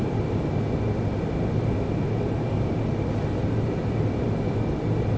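Steady low room hum with a faint hiss, unchanging throughout, with a faint high whine.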